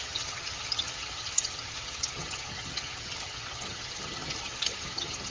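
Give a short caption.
Two beef chapli kebabs shallow-frying in a little hot oil in a frying pan: a steady sizzling hiss with scattered small pops and crackles.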